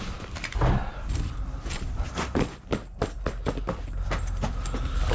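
Aluminium poles of a folding tent frame knocking and clicking as the frame is handled and collapsed. There is a thump about a second in, then a quick run of sharp clacks in the middle, over a low steady rumble.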